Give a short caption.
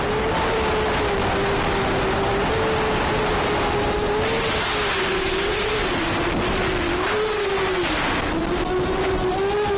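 FPV quadcopter's electric motors and propellers whining, heard from the camera on the craft.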